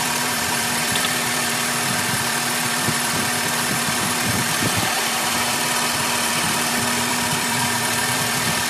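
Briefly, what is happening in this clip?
Metal lathe motor and spindle running, sped up to double speed.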